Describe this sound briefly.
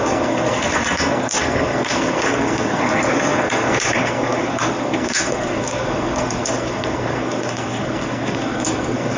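Brown-headed parrot chewing a wooden chew stick with its beak: irregular sharp clicks and cracks, sometimes several close together.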